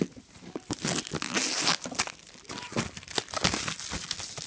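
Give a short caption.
Clear plastic shrink wrap being torn and crumpled off an iPad Air box.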